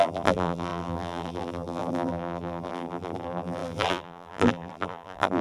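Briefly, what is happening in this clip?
Skateboard wheels rolling and the board riding along a concrete ledge, a steady rushing roll.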